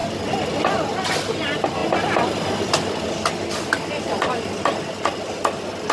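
Meat cleaver chopping poached chicken on a wooden chopping block. It makes sharp knocks, roughly two a second, in a fairly even rhythm.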